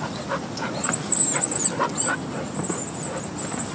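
A bearded collie panting faintly as it runs on grass, with thin high chirping in the background, clearest about a second in and near the end.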